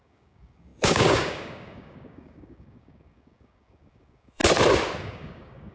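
AR-15 rifle firing two single shots about three and a half seconds apart, each followed by a long echo that dies away over a second and a half.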